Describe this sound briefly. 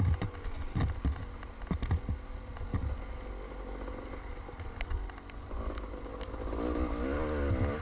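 Dirt bike engine running under load on a rough trail while stuck in fourth gear by a faulty shift lever, with knocks and clatter from the bike over the ground.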